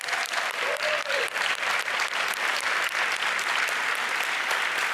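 Audience applauding, with one person's louder, sharp claps close to the podium microphone, about four a second, through roughly the first half before blending into the general applause.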